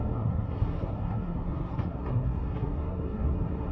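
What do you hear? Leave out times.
Light metallic clicks from a hand working the steel roof basket's mounting clamp on the roof rail.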